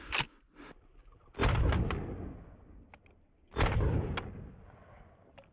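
Two shotgun shots about two seconds apart during a partridge hunt, each echoing and fading over a second or so. A shorter, sharper snap comes about half a second in.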